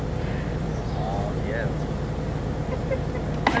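A vehicle engine idling steadily, with faint distant voices over it; a person starts talking close by near the end.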